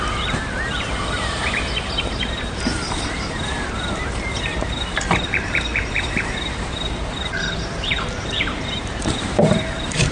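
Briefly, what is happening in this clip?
A knife peeling dry onion skins.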